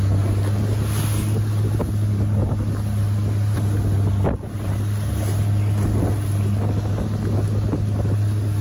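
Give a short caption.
Motorboat running at speed through rough sea: a steady, loud engine drone under the rush and splash of water against the hull, with wind on the microphone.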